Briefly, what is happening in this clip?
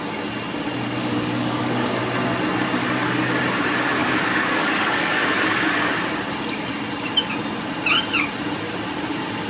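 Metal lathe running with a truck drop spindle spinning in its chuck, coming up to speed.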